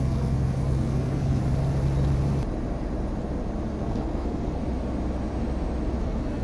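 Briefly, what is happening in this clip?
Loaded semi-truck's diesel engine heard from inside the cab, pulling in high range with a steady low drone.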